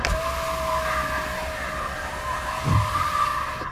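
Car power window motor whining steadily as a window rolls up, starting with a sharp click and cutting off just before a low thud.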